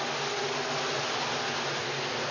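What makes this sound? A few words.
race car engines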